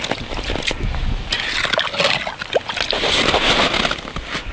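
Snow and slush crunching and stirring at an ice-fishing hole as the tip-up line is handled, with scattered short crunches and rustles.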